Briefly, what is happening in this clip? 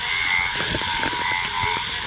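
Night chorus of frogs and insects.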